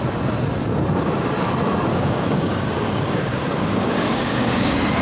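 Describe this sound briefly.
Airbus A320-214's twin CFM56-5B turbofans spooling up to takeoff thrust.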